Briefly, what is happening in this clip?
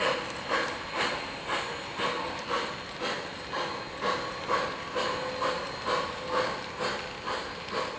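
O-gauge model steam train running on three-rail track.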